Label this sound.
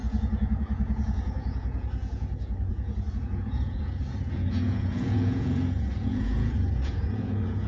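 vehicle engine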